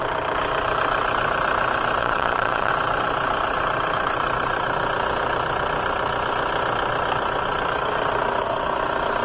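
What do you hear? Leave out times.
Volkswagen 1.9L ALH TDI four-cylinder diesel engine idling steadily while it warms up to operating temperature after a thermostat replacement.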